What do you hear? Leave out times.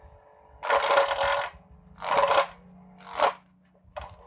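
Homemade mini grass chopper driven by a salvaged toy-car electric motor, cutting grass fed into it in a rapid series of short, loud bursts.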